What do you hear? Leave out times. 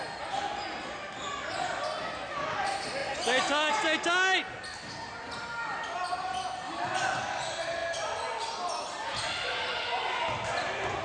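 A basketball bouncing on a hardwood gym court, with sneakers squeaking on the floor several times, over spectators and players calling out, all echoing in a large gymnasium.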